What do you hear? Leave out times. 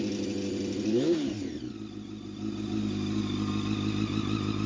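Honda CBR929RR's 929 cc inline-four engine idling steadily while still warming up after a cold start.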